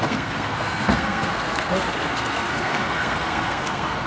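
Steady outdoor background noise with a few short, indistinct voices of people nearby.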